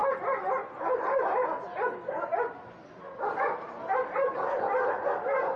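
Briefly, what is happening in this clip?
German Shepherd lying on its side, whining and yelping in runs of short, wavering high cries with brief pauses between them, the sound of a dog in distress.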